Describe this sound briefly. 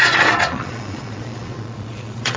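A 22 mm wrench clinking and scraping against the downstream oxygen sensor as the sensor is worked loose from the exhaust pipe.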